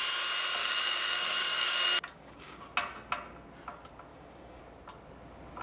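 Ryobi One+ 18V cordless drill running at speed while it drills through the drill press's head casting. It runs steadily with a high whine, then stops suddenly about two seconds in. A couple of light knocks follow about a second later.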